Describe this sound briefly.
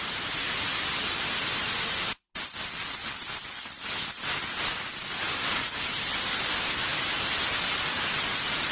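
Steam cleaner's nozzle jetting steam in a loud, steady hiss.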